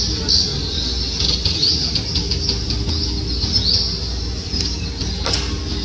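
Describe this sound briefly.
Outdoor wildlife ambience.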